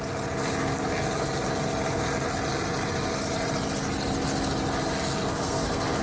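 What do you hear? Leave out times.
Powerboat engines idling low as the boats move slowly in line.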